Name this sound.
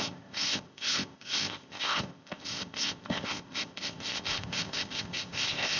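gravel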